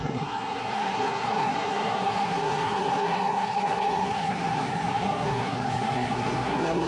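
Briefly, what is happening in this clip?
Car engine idling steadily, with a steady high-pitched whine over an even low pulsing.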